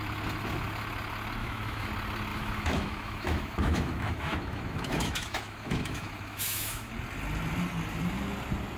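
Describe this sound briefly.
Mack LEU613 garbage truck's diesel engine running while its Bridgeport Ranger automated side-loader arm grabs, lifts and shakes out a plastic wheeled trash cart, with repeated clanks and bangs of the cart against the hopper. The truck moves up to the next cart with air-brake hisses.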